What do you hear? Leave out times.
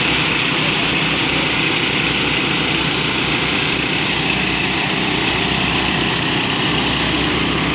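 Small petrol engine running steadily at an even speed, driving a rice threshing machine.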